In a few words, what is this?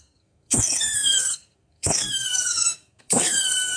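otter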